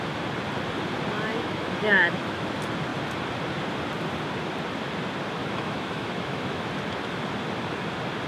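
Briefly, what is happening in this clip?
Steady rushing of running water, with a few faint clicks of a chef's knife cutting through steak onto a wooden board.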